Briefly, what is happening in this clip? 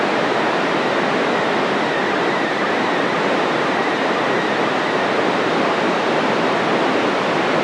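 FM radio receiver on 145.800 MHz giving a steady hiss of static.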